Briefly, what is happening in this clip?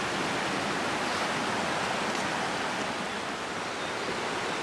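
Duruitoarea waterfall's steady rush of falling water.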